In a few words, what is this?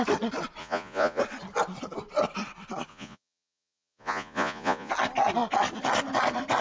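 animal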